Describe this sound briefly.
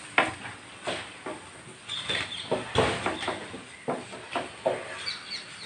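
A spatula scrapes and taps against a nonstick frying pan as ghee-fried plantain slices are lifted out. The sounds are faint, scattered clicks and scrapes.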